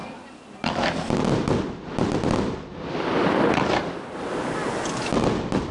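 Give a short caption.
Aerial fireworks shells bursting overhead.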